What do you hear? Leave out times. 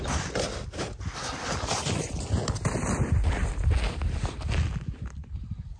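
Hurried footsteps crunching through snow.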